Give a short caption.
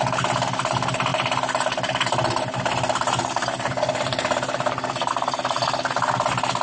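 Scroll saw running steadily, its fine blade stroking rapidly up and down as it cuts through thin plywood.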